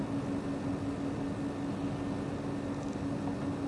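Steady machinery hum: one constant low drone over an even background noise, unchanging throughout.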